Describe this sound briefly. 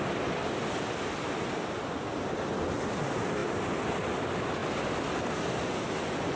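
Sea surf breaking and washing up a sandy shore.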